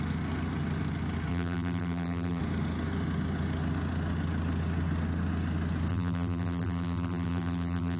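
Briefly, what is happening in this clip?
2010 John Deere 6430 tractor's diesel engine running at a steady idle just after starting.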